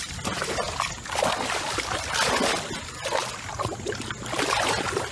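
A dog splashing and wallowing in a muddy puddle: irregular wet slops and squelches of mud and water.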